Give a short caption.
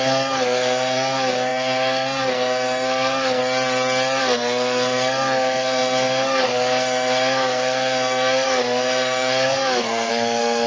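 Chainsaw ripping lengthwise through a sengon (albizia) log.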